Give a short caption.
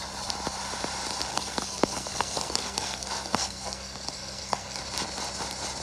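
Sandblaster blasting abrasive grit onto a steel truck frame: a loud, even hiss of air and grit, crackling as the grit strikes the metal, over a steady low hum.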